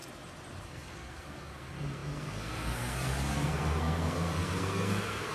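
A motor vehicle passing by: a low engine hum with tyre hiss that swells about one and a half seconds in and fades after about five.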